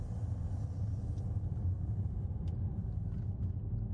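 Car driving over a rough, patched road, heard from inside the cabin: a steady deep rumble of tyres and engine, with a few faint knocks from the bumps.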